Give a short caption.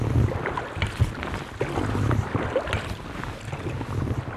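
A pair of oars rowing an inflatable PVC boat.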